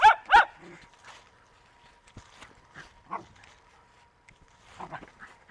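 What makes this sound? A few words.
dog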